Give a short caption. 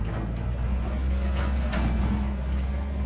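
Mini bulldozer's diesel engine running steadily.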